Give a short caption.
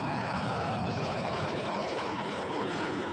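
Jet engines of a Cargolux Boeing 747 freighter climbing out after takeoff and passing overhead.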